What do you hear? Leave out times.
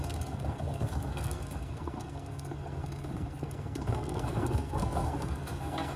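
Rear-loader garbage truck's diesel engine running steadily.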